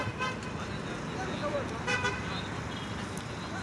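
Street traffic with two short car-horn toots, one about half a second in and another about two seconds in, over a steady low hum of vehicles and faint voices.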